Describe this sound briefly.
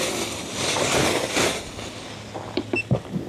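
Camping gear being handled.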